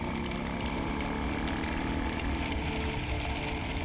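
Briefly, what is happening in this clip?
Harley-Davidson bagger's V-twin engine running at road speed, over a steady rush of wind and tyre noise on wet pavement.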